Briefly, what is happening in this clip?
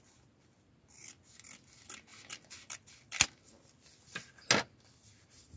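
Glossy photo-paper cutouts and a photo card handled on a journal page: crisp rustling, scraping and small clicks in short irregular bursts.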